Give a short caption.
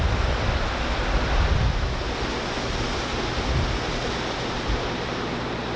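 Steady rush of flowing water.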